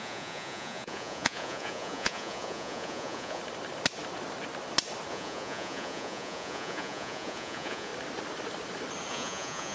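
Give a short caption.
Wood campfire burning.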